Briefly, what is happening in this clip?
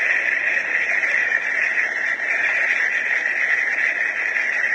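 Steady rushing noise of a muddy flash flood flowing, even and unbroken.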